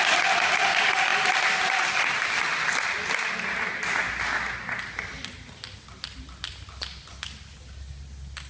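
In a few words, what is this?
crowd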